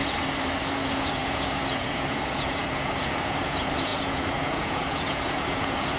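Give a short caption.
Airbus A320 jet engines running at taxi power.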